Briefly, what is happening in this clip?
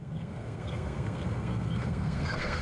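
Outdoor ambience with a few short, high bird chirps.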